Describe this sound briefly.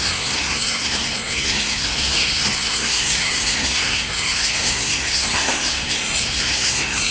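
A large flock of common starlings chattering on the ground, a dense, continuous high-pitched mix of many birds calling at once.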